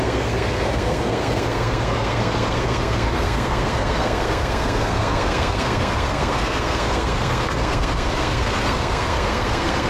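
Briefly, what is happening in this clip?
Fast-flowing stream water rushing steadily over a riffle, with a low rumble of wind on the microphone.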